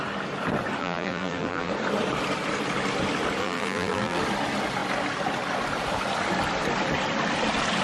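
Shallow creek water flowing and trickling over rocks, a steady rush that grows a little louder toward the end. A single sharp knock comes about a second in.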